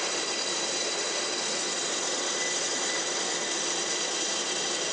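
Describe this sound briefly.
Horizontal-blade bandsaw (Forrest Manufacturing Model 480i) running with a 1-inch, 3-tooth-per-inch hook-tooth blade cutting through crate packing foam as the table feeds the block forward: a loud, steady noise with several high whining tones over it.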